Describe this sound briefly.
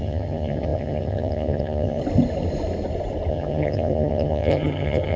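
Muffled, steady rush and gurgle of sea water, dull and low with little treble.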